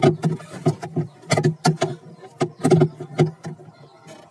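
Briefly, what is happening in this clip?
Repeated knocks and cracks of hard plastic as the thermostat-and-lamp housing in an old refrigerator's plastic liner is hit and broken out by hand.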